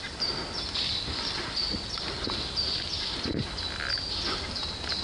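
High-pitched chirping from forest wildlife, a short call repeated about two or three times a second, over faint crackles of twigs and leaf litter, with one louder knock about three and a half seconds in.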